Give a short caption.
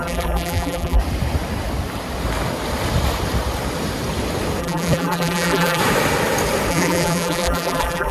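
Small ocean waves washing up a sand beach and through scattered lava rocks, with a steady hiss of surf.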